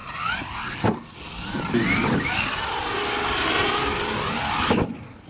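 Radio-controlled monster truck's electric motor whining up and down in pitch as it is driven hard and jumped on dirt, with tyres scrabbling. There is a sharp thud of the truck landing about half a second in and another near the end.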